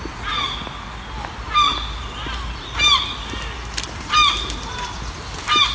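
Geese honking, five calls at a steady pace, about one every second and a half, over a low rumble of wind on the microphone.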